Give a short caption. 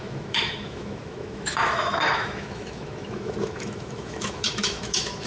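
A wire whisk clicking rapidly against the stainless steel inner pot of an Instant Pot, whisking cubes of cream cheese into hot juices to make a cream sauce. First come a few separate knocks as a wooden spoon scrapes the cream cheese off a glass dish into the pot.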